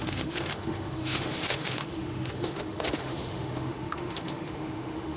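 Clicks, knocks and light scrapes from a phone being handled and set down behind a stone, over a steady low mechanical hum.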